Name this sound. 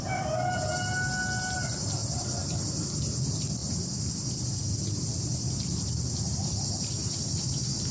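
rooster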